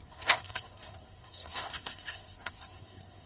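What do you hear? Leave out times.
Paper rustling as the pages of a handmade junk journal are handled and turned. It comes as several short, soft strokes.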